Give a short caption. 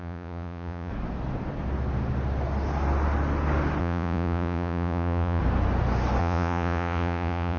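Road traffic noise.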